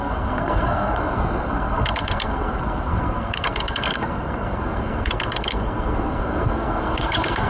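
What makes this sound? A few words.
train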